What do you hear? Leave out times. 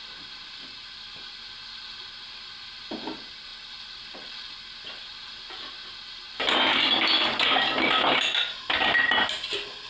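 Wooden offcuts knocking and clattering: two short clatters of scrap boards being handled.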